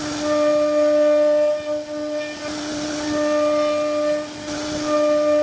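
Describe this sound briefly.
CNC router spindle whining at a steady pitch as it carves wood, over a constant hiss of cutting.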